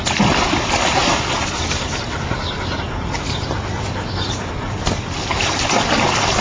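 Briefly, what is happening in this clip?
Water splashing and sloshing in a small inflatable paddling pool as a dog plays in it, in two louder spells, with a couple of sharp knocks.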